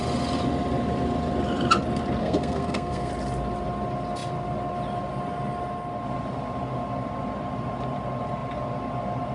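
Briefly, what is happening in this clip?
Benchtop drill press running with a steady hum while its bit bores through small wooden wheel pieces.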